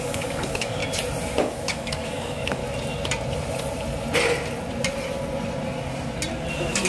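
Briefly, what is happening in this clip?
Bhature deep-frying in a large kadhai of hot oil, a steady sizzle throughout.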